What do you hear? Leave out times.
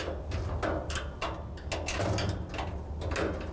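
Flat-blade screwdriver prying the hinge pins down on the steel door of a Rittal TS8 enclosure: an irregular run of sharp metallic clicks and taps.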